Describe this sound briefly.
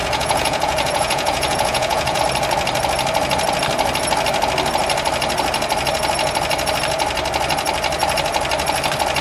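1936 Alvis engine idling under the open bonnet, heard close up: a steady, fast, even mechanical ticking clatter.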